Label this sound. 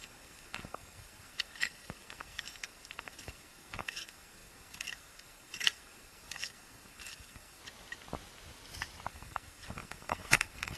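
pick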